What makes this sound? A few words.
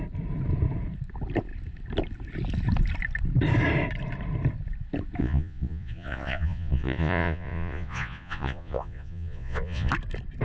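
water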